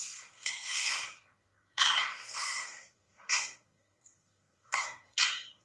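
Guava slices and a ceramic plate being handled on a tiled floor: a series of about seven short scraping, clattering sounds.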